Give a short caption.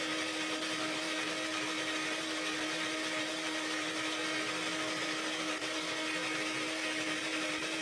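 Vitamix blender running flat out, blending leafy greens and coconut water into juice: a steady motor whine over a rushing noise, holding one pitch throughout.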